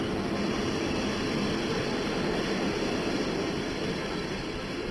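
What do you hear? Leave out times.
PKP Intercity passenger coaches rolling past at close range, making a steady rumble of wheels on rail that does not let up.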